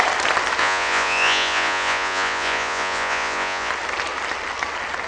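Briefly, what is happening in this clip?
Audience applauding.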